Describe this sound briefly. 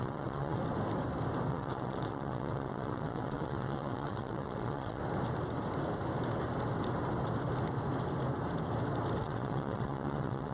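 Steady road noise heard inside a car cruising on an asphalt highway: tyre rumble with a low engine hum underneath, at an even level throughout.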